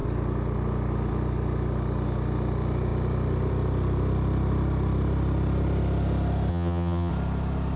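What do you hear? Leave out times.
Honda 3200i fuel-injected inverter generator running under an increasing electrical load.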